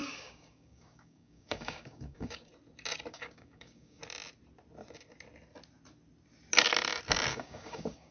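Small plastic Lego pieces clicking and clinking against each other as they are handled, with a louder clatter of pieces about seven seconds in.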